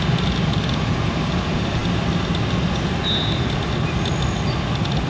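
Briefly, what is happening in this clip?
Airbus A320-214's CFM56 jet engines at taxi power: a steady low rumble with a hiss over it.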